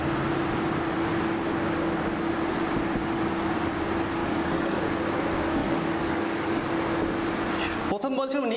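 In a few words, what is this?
hum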